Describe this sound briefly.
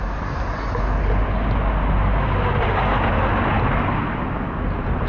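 A car driving past on the street.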